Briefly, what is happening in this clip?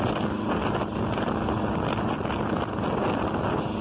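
Vintage diesel intercity bus running close alongside on an uphill grade: a steady engine drone mixed with road and tyre noise.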